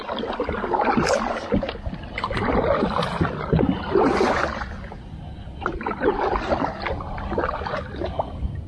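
Kayak paddle strokes: the blades dipping and pulling through the water with splashing and dripping, in about three bursts a few seconds apart, over a low steady rumble.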